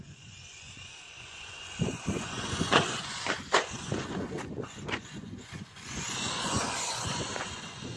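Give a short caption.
Traxxas Slash 4x4 RC truck driving on asphalt.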